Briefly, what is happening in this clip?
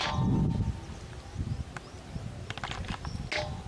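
Freshwater snail shells dropped into a metal basin, each landing with a sharp clack and a short metallic ring, with water dripping and sloshing around wading legs.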